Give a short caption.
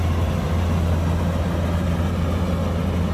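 Kubota combine harvester running steadily under a heavy engine drone, its deepest hum the strongest part.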